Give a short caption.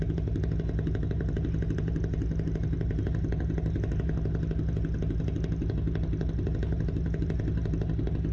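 A rally car's engine idling steadily and loudly while the car waits in line.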